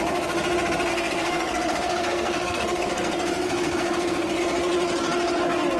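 Several big sport motorcycle engines revved together and held at high revs, a loud steady drone. Near the end the revs drop and climb again.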